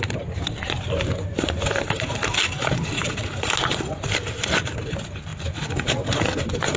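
Thin paper envelopes being opened and unfolded by hand: irregular crinkling and rustling with sharp paper crackles, loudest a little before 4 seconds in and again near 5 seconds.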